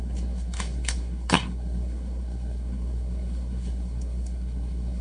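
Black desktop stapler driving staples through satin ribbon into a foam disc: a few light clicks, then one sharp snap a little under one and a half seconds in. A steady electrical hum runs underneath.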